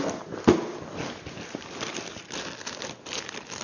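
Plastic packaging crinkling and rustling as it is handled, with one sharp knock about 0.5 s in.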